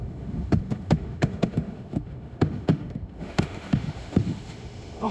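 A skateboard and shoes hitting the asphalt during a flip-trick attempt: about a dozen sharp, irregular clacks and slaps spread over three or four seconds.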